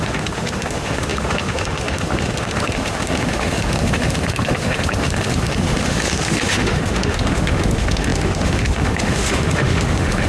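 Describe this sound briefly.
Steady rush of moving water.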